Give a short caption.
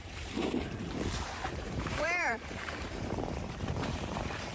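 Wind buffeting the microphone over small waves lapping against the bank.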